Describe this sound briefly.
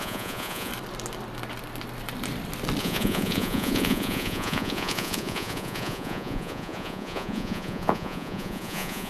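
Breaded chicken strips sizzling in hot oil on a Blackstone flat-top griddle, a steady crackling hiss.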